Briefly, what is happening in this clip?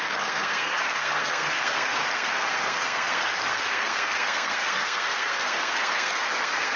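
Concert hall audience applauding, breaking out suddenly and holding steady and dense.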